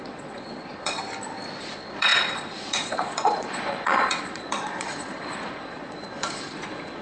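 A spoon knocking and scraping against a glass bowl while mixing raw chicken pieces in their marinade: a scattered series of clinks, the loudest about two and three and a half seconds in.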